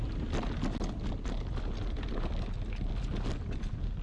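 Wind buffeting an action camera's microphone as a mountain bike rides along a dirt singletrack, with a steady deep rumble and frequent rattling clicks from the bike over the rough trail.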